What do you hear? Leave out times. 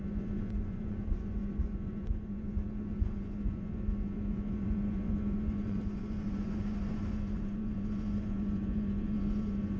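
Airbus A330-200 heard from inside the cabin while taxiing: the jet engines run at a low, even setting as a steady hum, over a rough low rumble.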